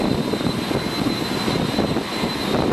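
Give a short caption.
Turbofan engines of a twin-engine widebody jet airliner running at taxi power: a steady rush with a high, even whine.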